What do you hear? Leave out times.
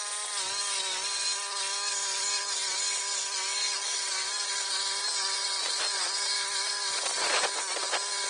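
Gas-powered walk-behind stump grinder running at full speed, its cutter wheel chewing into a tree stump with a steady high whine. The pitch sags briefly now and then as the cutter bites.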